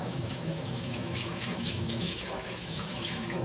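Kitchen faucet running from a pull-down spray head held low into a stainless steel sink: a steady rush of water.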